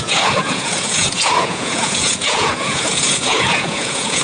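Hands scooping, raking and crumbling gritty red dirt with small pebbles in it. The soil gives a dry grainy crunch and pour about once a second.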